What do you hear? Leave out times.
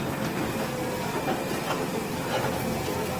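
JCB 3DX backhoe loader's diesel engine running steadily with a constant whine as its backhoe bucket tears at a brick wall, with scattered clatter and knocks of breaking brick and falling debris.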